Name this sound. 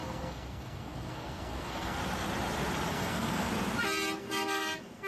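semi truck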